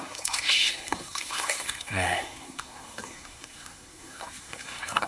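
Light splashing and dripping of shallow lake water as hands and a landing net move around a large rainbow trout held in the water, in several short, separate splashes.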